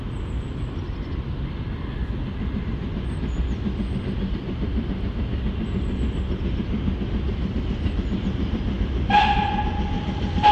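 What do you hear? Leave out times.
Steam train approaching, its running rumble growing steadily louder.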